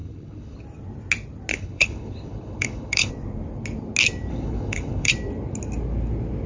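Butterfly knife (a Krake Raken V2 clone balisong) being flipped, its handles and blade clicking against each other in about seven sharp clicks at uneven intervals.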